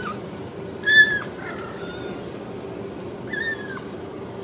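Ragdoll kitten mewing for its mother: a few short, high-pitched mews that drop in pitch at the end, the loudest a little over a second in.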